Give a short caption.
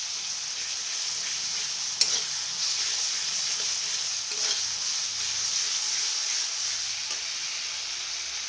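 Onion-tomato masala with a freshly added wet cumin and dried-chilli paste sizzling in hot oil in a kadai, stirred and scraped with a metal spatula; this is the masala frying down until the oil separates.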